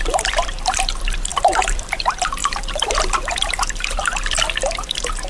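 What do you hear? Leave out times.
Running water trickling and bubbling steadily, with many small gurgles over a low rumble.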